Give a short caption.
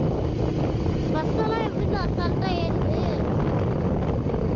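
A motorbike's engine running while riding, under heavy wind rush on the microphone.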